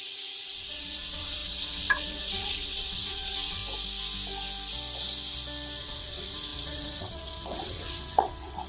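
Ginger-garlic paste and fried onions sizzling in ghee in a non-stick kadai, stirred and scraped around the pan with a wooden spatula, with a few light knocks of the spatula near the end.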